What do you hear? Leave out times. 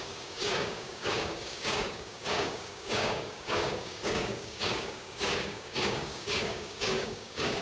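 Steam locomotive pulling away with its exhaust beats chuffing sharply and evenly.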